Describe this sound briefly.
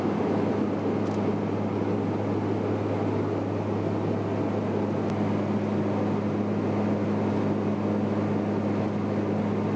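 Steady drone of an aircraft's engines heard inside the cabin, a constant low hum with noise above it.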